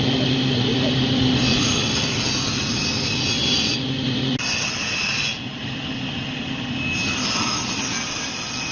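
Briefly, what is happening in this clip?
Wooden boards knocked and handled on a workbench, several sharp clacks.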